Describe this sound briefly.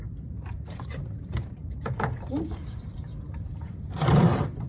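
Hot engine oil gushing out of the opened drain plug hole and splashing onto a plastic drain funnel below.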